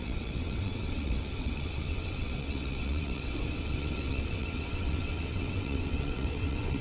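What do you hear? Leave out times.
Bombardier CR4000 tram approaching along the track: a steady low rumble that grows slightly louder.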